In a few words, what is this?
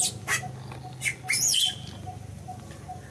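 monkey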